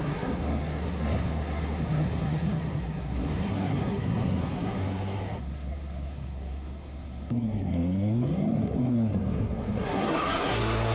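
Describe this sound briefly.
A supercar's twin-turbo V8.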